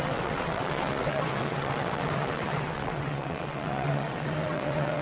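Boat engine running with a steady low drone, under wind and water noise, with faint voices at times.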